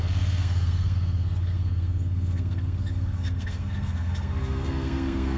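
Side-by-side UTV engine running steadily under way, a loud low drone, with a few brief rattles about midway.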